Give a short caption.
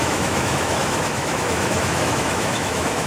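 Vibrating paddy-cleaning sieve running in a rice mill, a loud steady machine noise with paddy grain pouring off the screen.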